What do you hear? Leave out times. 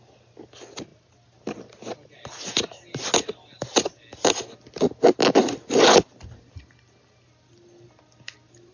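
Eating sounds close to the microphone.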